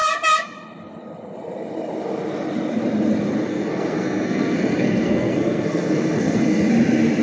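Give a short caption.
Electric commuter train giving two short horn blasts.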